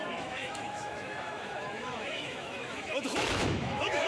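Spectators chattering, then about three seconds in a single loud blast from the volley of tbourida horsemen firing their black-powder muskets together at the end of their charge, lasting about half a second.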